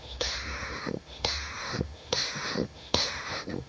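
A person whispering in short, regular phrases, about one a second.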